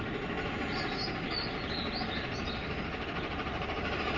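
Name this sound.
steam locomotive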